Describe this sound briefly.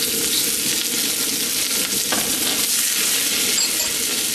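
Vegetables sizzling in hot oil in a seasoned wok as they are stir-fried, with scattered clicks of a utensil against the wok.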